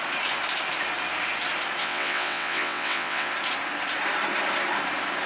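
JCB backhoe loader's diesel engine running as the machine drives over rough ground, with steady rattling and clanking from the machine and its loaded bucket. A louder burst of clattering comes about four seconds in.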